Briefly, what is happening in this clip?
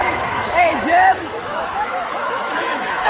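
Basketball being dribbled on a hardwood gym floor, with short sneaker squeaks and crowd voices echoing in the gym.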